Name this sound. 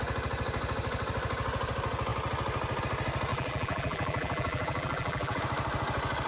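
motorcycle engine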